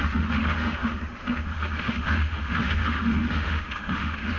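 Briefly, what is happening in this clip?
Creek water lapping and splashing against the nose of a stand-up paddleboard, close to the microphone, in a continuous, irregular patter of small splashes.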